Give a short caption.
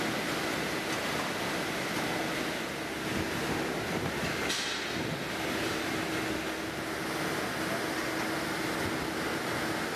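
Steady rushing machinery noise of a food-processing line, with the N&N Mixer Cooker 1600S's paddle agitator turning through minced meat.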